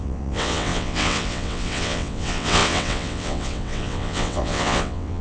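Rustling and handling noise close to the microphone, coming in several swells for about four and a half seconds, then stopping.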